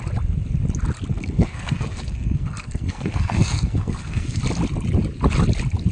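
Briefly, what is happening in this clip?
Wind buffeting the microphone in a steady low rumble, with irregular sloshing and squelching from footsteps wading through deep mud and shallow seawater.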